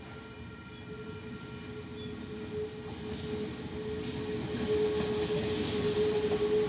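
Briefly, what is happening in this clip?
KiwiRail diesel freight locomotive approaching and passing close by, its engine rumble growing steadily louder, with a steady whine over it.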